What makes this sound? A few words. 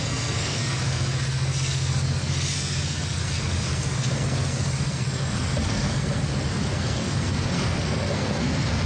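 freight train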